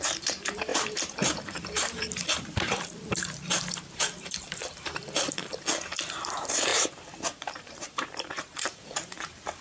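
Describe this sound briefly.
A person chewing a mouthful of mutton keema and rice: a steady run of wet mouth clicks and smacks.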